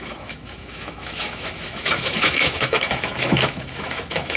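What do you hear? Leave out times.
Crinkling and rustling of metallic foil gift bags and plastic-wrapped toys being handled and packed, with irregular clicks and knocks as items are picked up and dropped in.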